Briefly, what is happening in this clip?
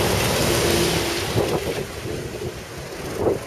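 A class 37 diesel locomotive running past at the head of a test train.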